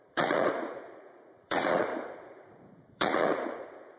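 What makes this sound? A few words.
rifle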